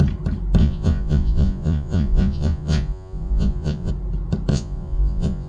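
Kneaded eraser tapped again and again onto charcoal-covered sketchbook paper, lifting charcoal off the drawing. Quick light taps, several a second, stopping about five seconds in.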